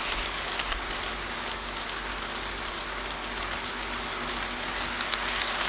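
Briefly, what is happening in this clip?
HO-scale model diesel railcars running on the track.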